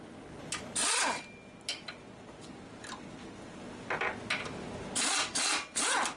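Small handheld power wrench spinning in short bursts, backing out the valve cover bolts on a small single-cylinder snowblower engine. One burst comes about half a second in and three quick ones near the end, with small clicks of the socket and bolts between them.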